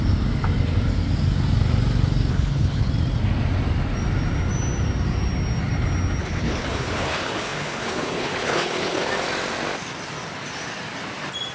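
Battered bananas deep-frying in a wok of hot oil, sizzling, over the low rumble of passing street traffic. The sizzle swells about six and a half seconds in, and everything drops quieter about nine and a half seconds in.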